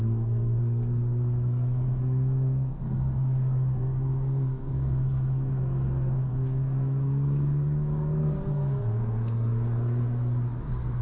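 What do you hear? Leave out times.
A Honda Civic Type R's turbocharged four-cylinder engine, heard from inside the cabin while driving.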